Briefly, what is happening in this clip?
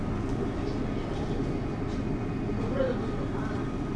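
Steady low rumble of the ventilation around a tabletop yakiniku grill, with faint voices in the background.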